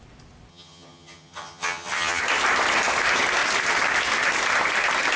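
A short hush, then an audience bursts into applause about one and a half seconds in, many hands clapping densely and steadily.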